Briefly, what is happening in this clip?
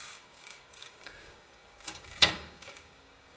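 Scattered metal clicks as a hand rivet gun fastens a steel ceiling-grid main to the wall angle.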